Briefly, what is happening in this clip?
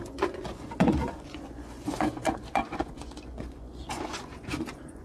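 Steel shovel scraping and clanking in a metal wheelbarrow as wet cement mortar is scooped out, in a string of irregular scrapes and knocks.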